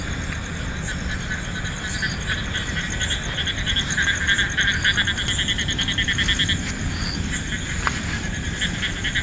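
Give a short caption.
Night chorus of frogs.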